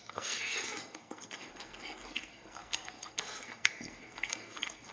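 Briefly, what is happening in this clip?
Eating sounds: chewing and biting soft stewed lamb rib meat off the bone and mouthfuls of rice, with many small sharp clicks at irregular intervals.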